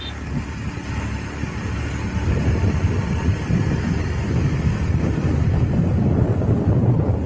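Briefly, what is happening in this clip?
Motorcycle riding along a road.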